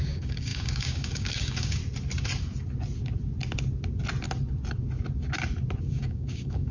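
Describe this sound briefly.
Foil wrapper of a football card pack crinkling and being torn open, with cards handled.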